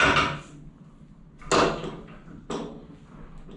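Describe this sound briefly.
Steering rack knocking and scraping against the steel truck frame as it is slid through the front crossmember and worked into place: a string of irregular clunks with short scrapes between them.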